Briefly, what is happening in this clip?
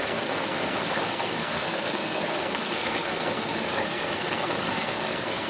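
Heavy rain falling, a steady even hiss that does not let up.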